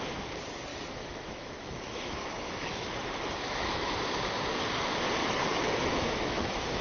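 Small sea waves breaking and washing up a sandy beach: a steady rushing surf that swells louder about one and a half to three and a half seconds in.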